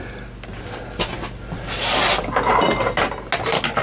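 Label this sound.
screwdriver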